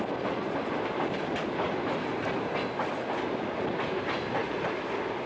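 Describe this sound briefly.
Train rolling along heard from on board: a steady running rumble with wheels clicking irregularly over rail joints and switches.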